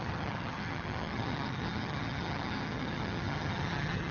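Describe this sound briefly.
Northern Class 156 Super Sprinter diesel multiple unit running with a steady low engine drone as it moves slowly along the platform.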